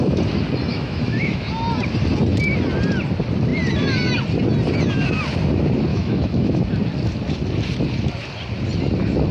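Wind buffeting the microphone with an irregular rumble, and short chirping bird calls over it during the first half.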